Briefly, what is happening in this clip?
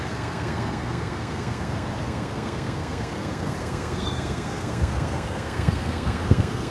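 City street traffic: cars and buses driving past in a steady wash of road noise.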